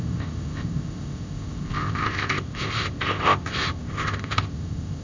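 Small scissors snipping through cardstock, several short, faint scratchy cuts in the middle stretch, with a single light click near the end.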